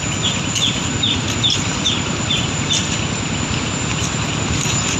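A bird repeating a short falling chirp about twice a second over a steady high-pitched insect drone, with a few faint crackles of dry leaves.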